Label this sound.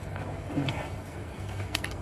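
air rifle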